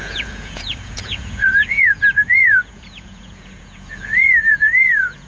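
A brood of young chicks peeping: many short falling peeps, with a louder warbling two-part whistle that rises and falls, heard twice.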